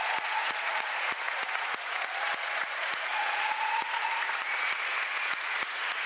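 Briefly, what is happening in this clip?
Concert audience applauding, many hands clapping steadily.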